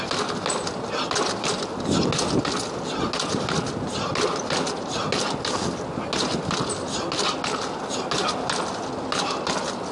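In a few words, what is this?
punching bag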